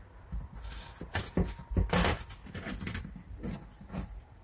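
Light kitchen handling noises while onion is prepared for a pot of beans: a few soft knocks and taps with some rustling, the loudest knock about two seconds in.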